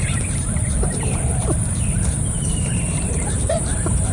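Outdoor ambience: a constant low rumble, a steady high-pitched drone, and faint short animal calls scattered through.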